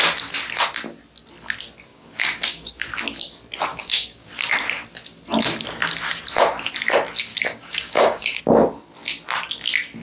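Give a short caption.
Hands rubbing and sliding over skin coated in blended fruit pulp.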